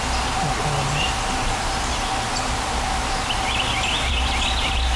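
A wild turkey gobbling at a good distance, over steady woodland background noise, with a short run of high songbird chirps in the second half.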